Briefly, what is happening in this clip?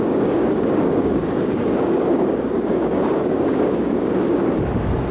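Steady rush of wind and churning wake on the open deck of a car ferry under way.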